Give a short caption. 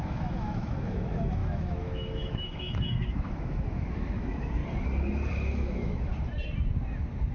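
Street traffic: vehicle engines and road noise run steadily, with a few short horn toots and scattered voices in the background.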